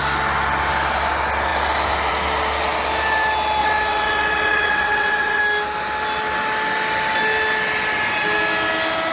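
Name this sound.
router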